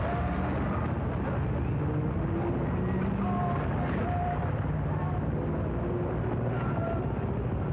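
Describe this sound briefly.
A telephone bell rings in two short bursts as a call is put through.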